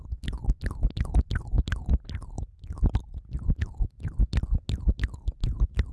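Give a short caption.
Close-up wet mouth sounds: lips and tongue licking and smacking directly on a handheld recorder's microphones, giving a dense, irregular stream of wet clicks and pops with low thuds from contact with the mic.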